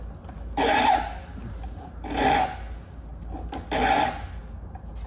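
Saw file stroked across the steel teeth of a hand saw clamped in a saw vise: three file strokes about a second and a half apart. The teeth are being filed until the shiny flat left on their tops by jointing disappears.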